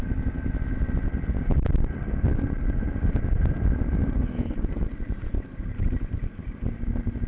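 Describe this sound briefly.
A racing minibike's engine heard on board at high revs, with heavy wind buffeting on the microphone.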